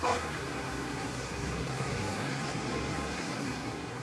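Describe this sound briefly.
Road traffic running steadily, a low rumble swelling as vehicles pass.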